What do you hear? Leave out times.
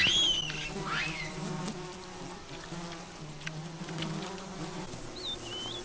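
Swarming honeybees buzzing around a raided hive, a steady drone that wavers in pitch.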